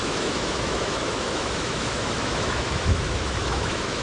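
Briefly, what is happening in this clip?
Steady rushing noise of a swollen river's flowing water.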